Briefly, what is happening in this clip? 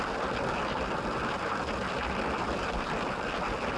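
Steady rain falling on a minivan's roof and windshield, heard from inside the cabin: an even hiss dotted with many small drop ticks.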